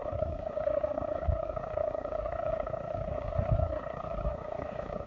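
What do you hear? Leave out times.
Sendaren.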